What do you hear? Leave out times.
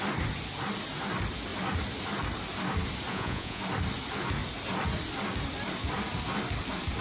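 Basketballs bounced on a wooden court floor by gantry robots.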